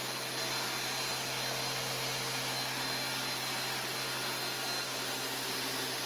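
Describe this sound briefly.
Panasonic MC-CG885 canister vacuum cleaner running steadily, its floor nozzle pushed over carpet. The motor holds an even whir with a faint constant high whine.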